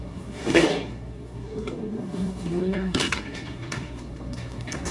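Cutlery and dishes clinking at a dining table: a loud clatter about a second in, then lighter clicks of utensils against plates.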